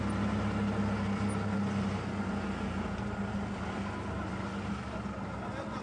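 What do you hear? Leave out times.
Auto-rickshaw's small engine running while riding in city traffic, heard from inside the open cab, its pitch shifting up and down with the throttle.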